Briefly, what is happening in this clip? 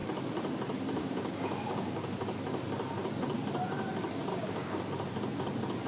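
Toy Stirling engine running on a cup of hot water, turning fast, its mechanism making a faint, rapid, even ticking.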